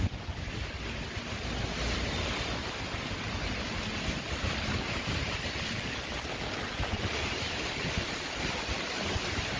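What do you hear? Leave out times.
Heavy rain falling steadily, a continuous hiss with no breaks.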